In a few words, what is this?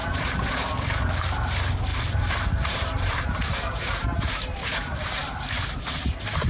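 broom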